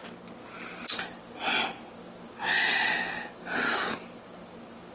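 Two sharp clicks about a second apart, then a woman's breathy exhalations and sighs, three in a row with the middle one the longest, made in exasperation.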